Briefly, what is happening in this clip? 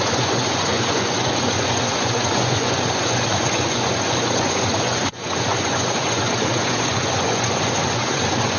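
Small rocky hill stream splashing and trickling down between granite boulders in a steady rush of water. The sound cuts out for an instant a few times.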